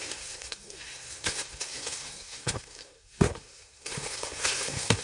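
Dry leaf litter rustling with several sharp cracks of roots and twigs snapping as a small shrub is dug out by hand and shovel, the loudest crack about three and a half seconds in.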